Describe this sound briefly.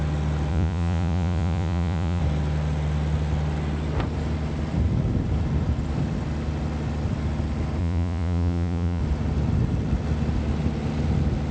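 John Deere tractor engine running at a steady speed while the tractor drives along a gravel road, under a constant rush of wind and road noise.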